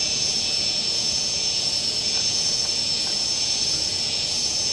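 Steady, shrill chorus of insects, a continuous high-pitched trilling with a faint regular pulse.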